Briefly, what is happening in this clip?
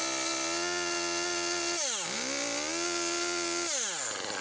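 Small two-stroke Stihl MS 170 chainsaw, running an aftermarket replacement engine, carving yellow pine. Its engine pitch drops sharply and climbs back again and again through the first two-thirds.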